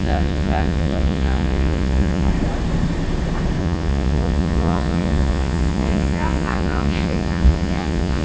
In a small Tourists Recreation Area, Cicadas sound, Very hot days